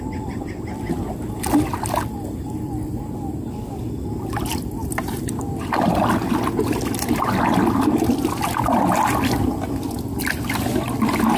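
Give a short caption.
Water splashing and trickling, with a couple of sharp knocks, as baited lobster traps are handled and set in the water.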